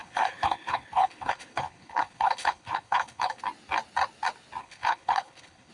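A quick, even run of about twenty light clicks at a computer, roughly four a second, stopping about five seconds in. It is the sound of paging rapidly through presentation slides to reach the right one.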